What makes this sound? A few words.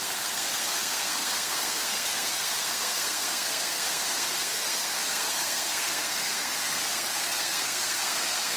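stream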